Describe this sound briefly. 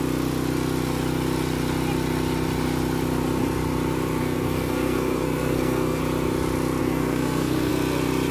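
Small engine-driven water pump on a water tanker truck running steadily at a constant speed while the tank is filled with water.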